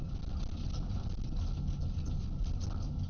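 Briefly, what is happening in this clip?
A 35-ton excavator's diesel engine and hydraulics running under load, heard from inside the cab, with a steady high whine over a deep rumble.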